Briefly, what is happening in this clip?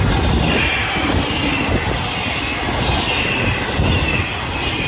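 Florida East Coast Railway intermodal freight cars rolling past at speed.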